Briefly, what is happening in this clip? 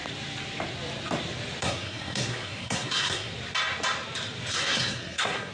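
Knife scraping scales off a fish on a wooden chopping block: irregular rasping strokes with sharp taps of the blade against the wood.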